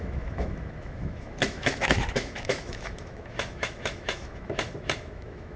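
Airsoft guns firing: about fifteen sharp, irregular cracks in two runs, one around two seconds in and another around four to five seconds in, over a low wind rumble on the microphone.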